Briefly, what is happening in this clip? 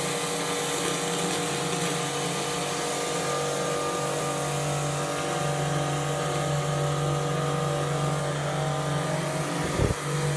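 High-pressure drain jetter running, a steady engine drone with a hiss of water as its hose works through the drain pipe.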